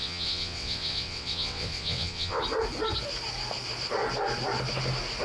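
Cicadas buzzing in a high-pitched drone, pulsing at first and then steady, with a few short louder sounds around the middle.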